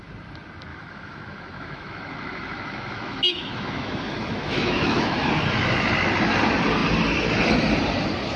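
Road traffic with heavy trucks going past close by, the engine and tyre noise building up about halfway through as a fuel tanker truck approaches and passes. A short horn toot sounds about three and a half seconds in.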